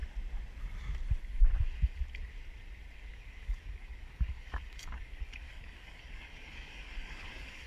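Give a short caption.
Sea surge washing and foaming over rocks, a steady hiss of water.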